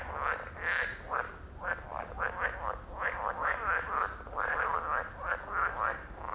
Königsheide, Berlin - frogs, wind, night ambience
late night visit at the frog pond, fresh wind in the trees
(SD702, Audio Technica BP4025)